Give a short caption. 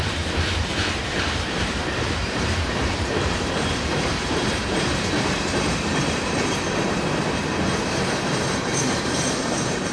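Norfolk Southern freight train rolling past.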